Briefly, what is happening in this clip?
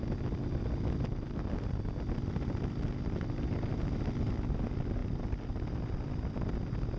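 Harley-Davidson Softail Deuce's 88-cubic-inch V-twin running at a steady cruise through Vance & Hines baffles, with wind rushing over the microphone.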